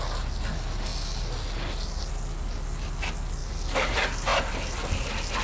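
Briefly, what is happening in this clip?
Garden hose spray wand jetting water onto a plastic folding table, hosing it down in a steady hiss.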